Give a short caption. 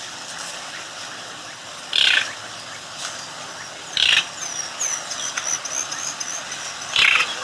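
Short, sharp animal calls, most likely a bird.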